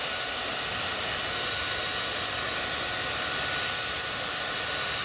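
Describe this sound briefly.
Gulfstream III business jet on an engine and APU ground run: a steady, loud jet whine and hiss.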